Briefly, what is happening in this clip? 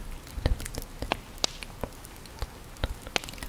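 Bonfire crackling: a steady stream of small irregular crackles with a few louder pops and snaps scattered through.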